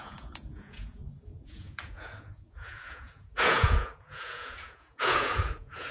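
A man's heavy breathing close to a phone's microphone: two loud breaths about three and a half and five seconds in, with a softer one between. Before them there is a faint low rumble with a few small clicks.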